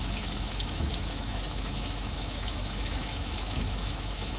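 Vegetables frying in hot oil: a steady sizzle with small crackles.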